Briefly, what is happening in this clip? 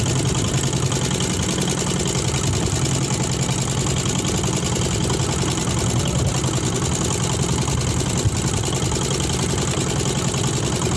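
Fishing boat's engine idling steadily, a low, even drone.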